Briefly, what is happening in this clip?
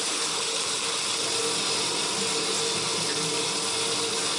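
Water spraying steadily from a handheld hose onto a wet dog's coat and splashing into a stainless steel sink, with a steady low hum underneath and a few small knocks.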